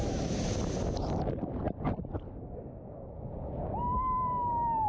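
Whitewater of the Green River Narrows rushing around a kayak in a steep rapid at high flow, with a few sharp splashes about two seconds in. Near the end a high held tone rises over the water and slides down in pitch.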